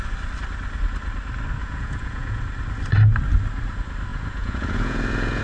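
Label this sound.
motorcycle engine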